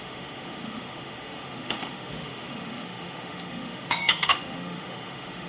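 Dishes clinking in a kitchen: a single sharp click about two seconds in, then a quick run of four or five ringing clinks about four seconds in, over a steady low hum.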